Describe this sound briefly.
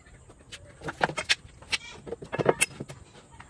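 Knocks and clatter of metal pipes and a power tool being handled and set down on a wooden workbench, in several quick groups, some knocks with a short ring.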